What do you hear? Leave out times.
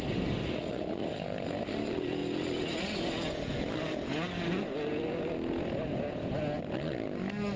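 Dirt bike engine running hard and revving up and down as it climbs a rough dirt trail, loud throughout.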